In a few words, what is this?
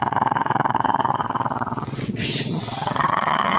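dog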